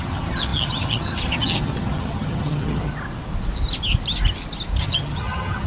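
A songbird singing two quick warbled phrases, the second about three seconds after the first. Near the end comes a short, faint car horn beep in the distance.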